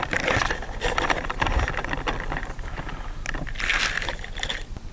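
RC helicopter crashing, heard through its onboard key-fob camera's microphone: a sharp impact, then a run of irregular knocks, clatters and scraping as it comes down in the grass. The crash was caused by radio interference. Near the end a faint, even ticking begins.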